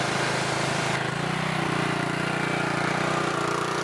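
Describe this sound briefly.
Gas pressure washer running steadily on its Briggs & Stratton engine, with water hissing out of the spray wand.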